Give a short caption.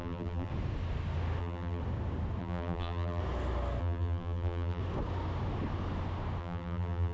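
Honda scooter's small engine running steadily while riding in traffic, a continuous low drone under road and traffic noise.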